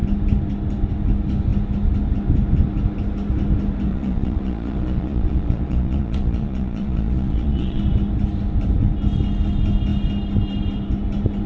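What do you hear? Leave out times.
A steady mechanical hum with a constant low tone, running unchanged.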